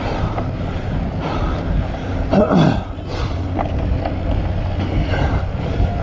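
Cyclocross bike riding over rough ground: a steady rumble with wind noise. A brief loud sound slides down in pitch about two seconds in.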